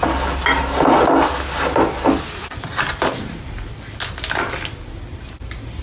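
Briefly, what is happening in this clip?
Glass storage jars clinking and knocking as they are handled and set down on a countertop.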